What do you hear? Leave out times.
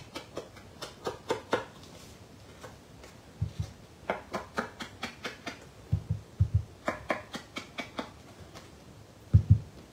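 Foam sponge dauber tapped on an ink pad and dabbed along the edges of a cardstock panel.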